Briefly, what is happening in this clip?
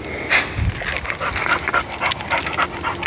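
A dog panting close by in quick, rhythmic breaths that come in runs with short pauses, with crunching steps on loose rocky ground.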